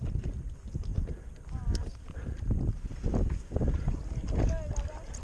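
Wind buffeting an action-camera microphone as an uneven, gusting rumble, with water washing around the rider at the surface.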